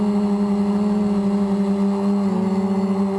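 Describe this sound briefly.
Electric motors and propellers of an RC multirotor in flight, a loud steady hum with a strong low tone and overtones, heard close up from its onboard camera.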